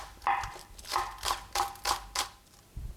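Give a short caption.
Chinese cleaver chopping green onion on a wooden cutting board.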